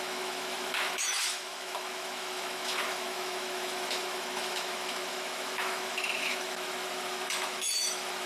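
Metal spoon clinking and knocking against spice jars and a stainless steel cooking pot as spices are spooned in, with a few sharp knocks about half a second in and again near the end, over a steady hum.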